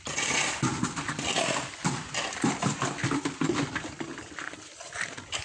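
Hand-mixing concrete: a shovel scraping through the mix and metal buckets knocking as they are set down, over short voice-like calls.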